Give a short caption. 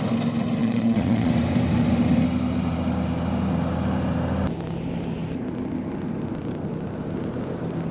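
Riding lawn mower engine running steadily as the John Deere D105 drives over the lawn.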